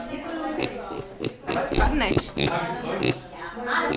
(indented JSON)
{
  "title": "Amálka in Café Trafika",
  "date": "2011-01-29 13:43:00",
  "description": "I was hiding in cafe in Vinohrady before freezing. Suddenly Ive heard strange sounds and Ive discovered Amálka.",
  "latitude": "50.08",
  "longitude": "14.44",
  "altitude": "275",
  "timezone": "Europe/Prague"
}